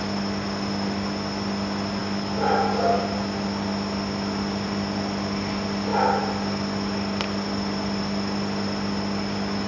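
Steady electrical hum with a faint high-pitched whine above it. A short, soft sound comes twice, about three and a half seconds apart.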